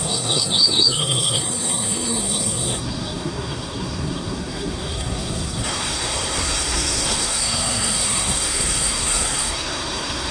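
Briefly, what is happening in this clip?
Outdoor summer ambience of small birds chirping and twittering, with a steady high insect buzz that cuts in and out.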